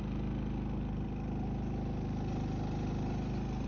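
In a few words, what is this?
generator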